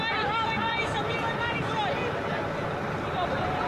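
High-pitched voices calling out during a girls' soccer match, several shouts in the first two seconds and fainter calls after, over steady outdoor noise.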